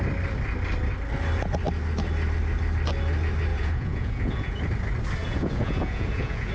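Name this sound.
boat engine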